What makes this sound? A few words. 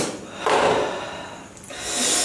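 breathing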